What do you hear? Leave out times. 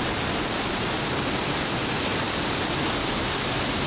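Water jetting from the edges of a reservoir dam's steel spillway gate and pouring down the concrete face, a loud, steady rush with a hiss of spray. These are the gate's normal daily leak points, not cracks in the dam.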